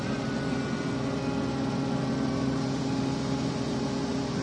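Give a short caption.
Excavator's diesel engine and hydraulics running steadily under load as a hydraulic earth auger on its arm drills into the soil: a constant low hum with faint wavering higher tones over it.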